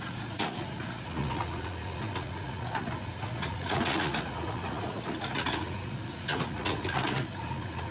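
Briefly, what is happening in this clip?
JCB 3DX backhoe loader's diesel engine running steadily under load while the backhoe bucket digs and scrapes soil, with frequent knocks and clanks from the bucket and arm.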